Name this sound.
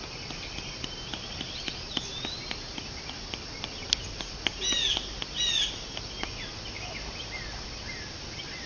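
rooster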